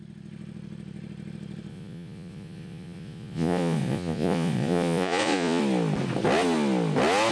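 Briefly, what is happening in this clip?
2024 Yamaha R1's crossplane inline-four through a full titanium Akrapovič Racing Line exhaust with no dB killer, idling steadily.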